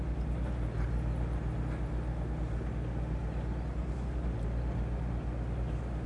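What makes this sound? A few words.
truck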